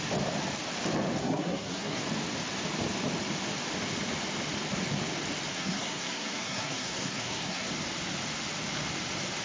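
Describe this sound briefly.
Thunderstorm: steady rain hissing with rolling thunder.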